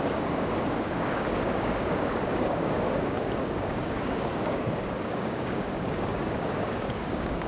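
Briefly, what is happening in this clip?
Steady rush of rough surf and wind, with wind noise on the microphone.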